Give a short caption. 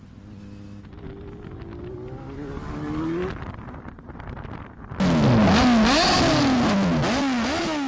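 Inline-four superbike engines (Kawasaki Z900 and Suzuki Hayabusa) running steadily.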